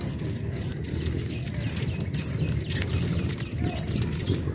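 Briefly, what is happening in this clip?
Many hummingbirds swarming and chasing each other: a steady hum of wings, with frequent short, high-pitched chips and squeaks throughout.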